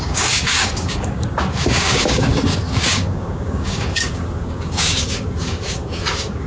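Handling noise as the phone camera is moved and set in place: rubbing and scraping with a couple of light knocks about one and a half seconds in. After that, low room tone with an occasional faint click.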